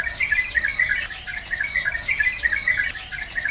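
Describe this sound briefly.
Oriental white-eyes and sparrows calling together. Runs of rapid twittering chatter come and go.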